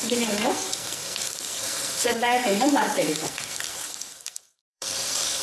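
Chopped coconut bits sizzling in hot oil in a pan, stirred with a spatula, with crackles through the hiss. A low voice sounds briefly, twice. The sound cuts out for a moment near the end, then the frying resumes.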